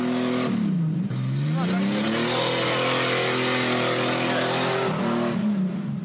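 Off-road 4x4's engine revving hard in mud. The revs climb, drop briefly about a second in, then climb again and are held high with a rushing noise for a few seconds before falling away near the end.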